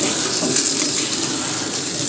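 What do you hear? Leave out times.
Hamburger patties and hot dogs sizzling over charcoal on a kettle grill grate: a steady crackling sizzle with fine pops and ticks.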